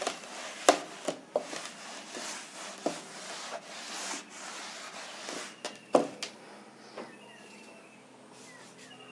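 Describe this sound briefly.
Cloth rubbing across a chalkboard, wiping it clean, with several sharp knocks over the scrubbing.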